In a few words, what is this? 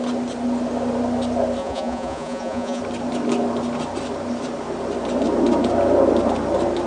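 scraping on paper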